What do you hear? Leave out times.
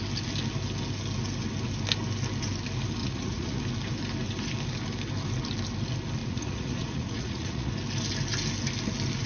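Coated chicken drumettes (karaage) shallow-frying in oil in a frying pan.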